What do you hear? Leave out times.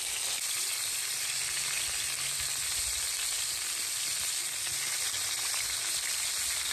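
Pieces of fish sizzling in hot oil in a frying pan as more pieces are laid in: a steady hiss with fine crackling spatters.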